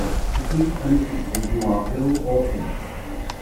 Kelvedon Hatch Secret Nuclear Bunker
Sounds of the museum inside of the former cold war bunker. Recorded June 3, 2008 while touring the bunker with Bernd Behr.
Brentwood, Essex, UK, 3 June